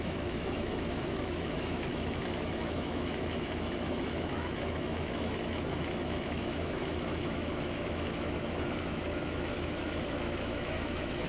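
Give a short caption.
Diesel bus engine running steadily as a low drone, heard from on board the moving bus.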